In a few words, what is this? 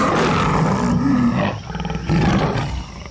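jaguar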